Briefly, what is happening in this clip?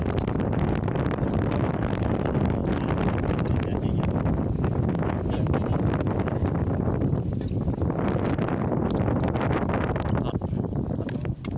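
Wind buffeting the microphone: a loud, steady rumbling noise without any pitch, with a few light clicks scattered through it.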